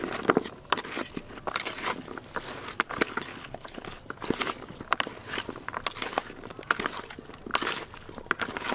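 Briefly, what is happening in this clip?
A bare hand mixing raw pork leg chunks with sliced carrots, shallots, garlic and seasonings in a plastic bowl: a dense, irregular stream of wet squishing and crunching as the pieces are turned over and knock against the bowl.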